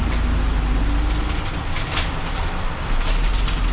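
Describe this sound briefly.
City bus engine and drivetrain running as the bus drives along, heard from inside the front of the cabin: a steady low rumble, with a faint whine that rises several times as the bus picks up speed, and a few short clicks and rattles.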